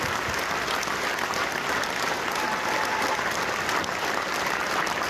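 Large audience applauding steadily, a dense mass of clapping hands.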